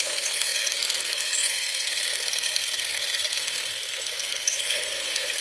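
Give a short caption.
Dolphins whistling underwater: many short, quickly rising high-pitched whistles, one after another, over a steady hiss of the sea, with faint clicks.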